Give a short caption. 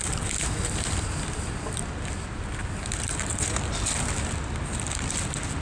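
A bakery pie being bitten and chewed, with faint scattered crackles of flaky pastry and crinkling as it is handled.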